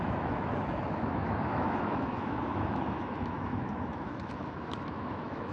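Steady road traffic noise from a city street, with a few faint clicks near the end.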